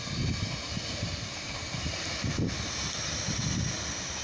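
Distant Alstom Coradia LINT diesel railcar running steadily across the station tracks, with gusts of wind buffeting the microphone in irregular low thumps.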